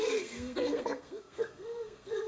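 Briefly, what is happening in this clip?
A toddler laughing and babbling.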